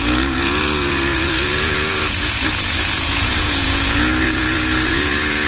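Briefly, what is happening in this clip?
Sport quad's (ATV's) single engine on a dirt track, its pitch repeatedly climbing under throttle and falling off between gear changes.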